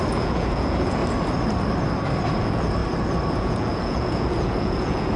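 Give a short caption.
Steady distant city traffic noise, with faint engine tones coming and going.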